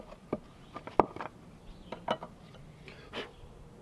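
Knife blade cutting and scraping into a small hand-carved wooden dish: about four short, sharp strokes at uneven intervals, the loudest about a second in.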